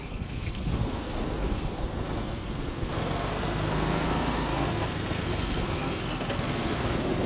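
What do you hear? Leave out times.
Go-kart engine running hard through a lap, its pitch climbing and falling again and again as the throttle is lifted for corners and reopened on the short straights.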